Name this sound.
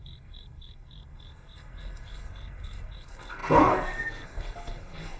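cricket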